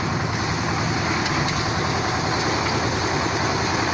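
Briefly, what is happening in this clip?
A steady mechanical drone, like an engine running at an even speed, with no change in level or pitch.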